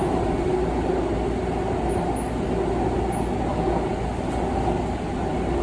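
Seoul Subway Line 2 train running across a river bridge, heard from inside the car as a steady, even running noise of wheels on the rails.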